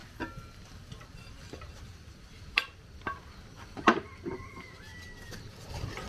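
Wooden stirring stick working thick cocoyam fufu dough in an aluminium pot, with scattered knocks of the stick against the pot, the loudest about four seconds in.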